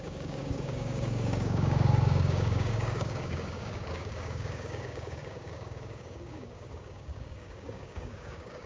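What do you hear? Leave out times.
Radio-controlled model truck's electric motor and gearbox whining steadily as it drives and tows a trailer over a dirt track.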